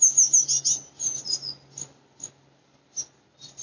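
A small songbird chirping: a quick run of short, high, falling chirps in the first second and a half, then a few single chirps spaced out toward the end.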